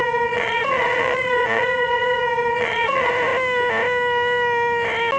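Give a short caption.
A man's loud, nasal, high-pitched 'eeeeh' shriek, held on one steady pitch.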